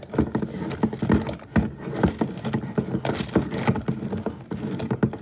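Plastic Jurassic World Mega Destroyers Stegosaurus toy being walked across a tabletop, its feet knocking on the hard surface in irregular knocks about two a second.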